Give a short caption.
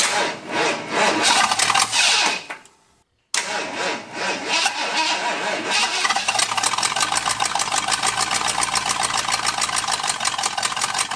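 Ford F-150's 351 V8 being cranked to start, its choke and throttle held open by hand at the carburetor.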